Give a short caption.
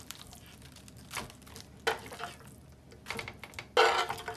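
A hand in a plastic glove kneads a raw ground pork, onion and breadcrumb mixture in a ceramic pan.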